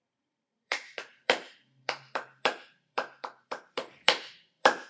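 Hand claps in a rhythm pattern for a clap-back exercise: about twelve sharp claps over roughly four seconds, starting about half a second in, in short uneven groups with a few louder accents, ending on a single clap.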